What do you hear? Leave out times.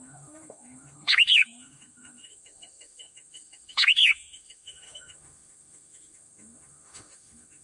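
Sooty-headed bulbul (kutilang) calling.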